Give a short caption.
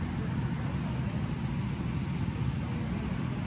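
Several go-kart engines idling together in a steady low rumble.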